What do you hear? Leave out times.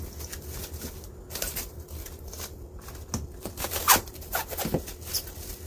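Plastic cling wrap crinkling and crackling as it is pulled off the roll, stretched over a stainless-steel mixing bowl and pressed around the rim, in irregular sharp rustles.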